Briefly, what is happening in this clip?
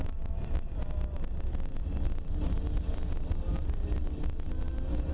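Car driving on a snowy road.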